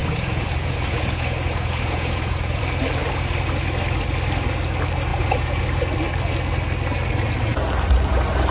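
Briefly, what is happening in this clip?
Muddy stream flowing fast past a microphone held just above the water.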